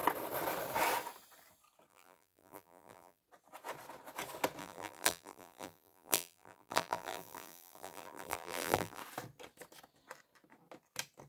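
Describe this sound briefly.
Cardboard toy packaging being handled: irregular bursts of cardboard scraping and rustling, with a few sharp clicks between them.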